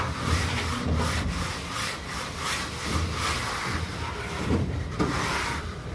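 Hollow box-section metal straightedge scraped back and forth across fresh cement plaster, a rhythmic rasping of repeated strokes as the plaster on a beam face is screeded level.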